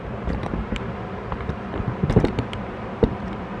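Handling noise from the recording device being picked up and repositioned by hand: scattered knocks and taps over a low rustle of fabric and movement.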